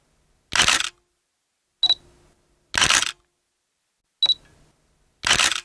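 Camera shutter fired repeatedly, about once every two and a half seconds. Each firing is a short sharp click with a brief high ping, followed about a second later by a louder, longer noisy burst of mechanical clatter.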